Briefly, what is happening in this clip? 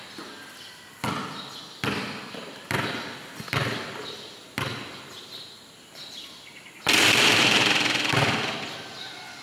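A basketball bouncing repeatedly on a concrete court.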